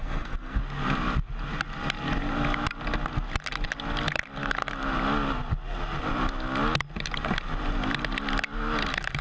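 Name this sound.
dirt bike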